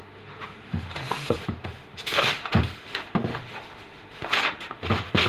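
Notebook paper pages being turned and handled: a run of short crackling rustles and knocks from about half a second in, loudest about halfway through and again near the end.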